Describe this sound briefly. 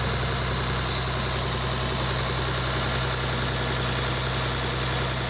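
Cummins 5.9-litre inline-six diesel engine of a Blaw-Knox PF-5510 asphalt paver running steadily at idle.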